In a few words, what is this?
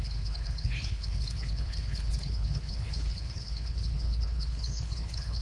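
insects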